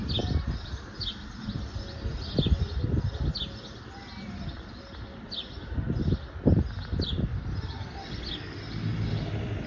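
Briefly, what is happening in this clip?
Small birds chirping over and over in short, sharp, high calls, over a steady low rumble.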